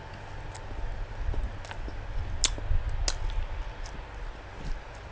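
Close-miked mouth chewing of rice and fatty pork, with wet smacking clicks and soft low thuds from the jaw; two sharp clicks stand out about two and a half and three and a quarter seconds in.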